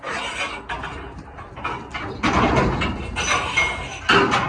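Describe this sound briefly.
Rustling and scraping with sharp clicks and a few metallic clinks, as a coiled lead rope is handled and hung on a post.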